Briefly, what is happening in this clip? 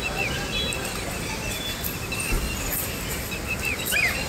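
Small birds chirping and twittering in short repeated calls over a steady low outdoor rumble.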